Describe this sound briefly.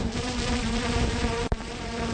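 Multirotor drone's propellers buzzing with a steady whine over a rush of air noise.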